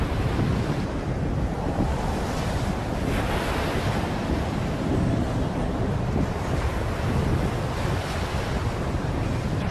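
Strong wind buffeting the microphone over the steady rush of waves and spray past the hulls of a Lagoon 440 catamaran sailing fast in a gale. A loud, even roar, heaviest in the low end.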